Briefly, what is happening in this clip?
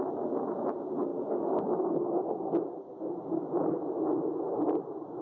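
A military fighter jet flying overhead.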